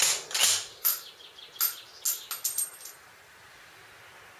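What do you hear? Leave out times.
Swiss K31 straight-pull rifle in 7.5x55 Swiss.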